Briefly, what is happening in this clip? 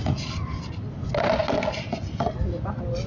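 Frontón rally.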